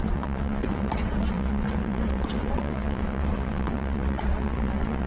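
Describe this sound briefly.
Tennis ball struck by rackets in a forehand rally on a hard court: sharp pops.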